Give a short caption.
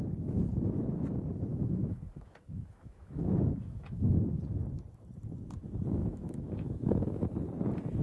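Wind buffeting the microphone in uneven gusts, with brief lulls.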